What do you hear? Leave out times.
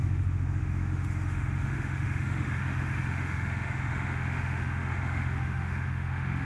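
Light aircraft's piston engine and propeller running at low power with an uneven, pulsing beat.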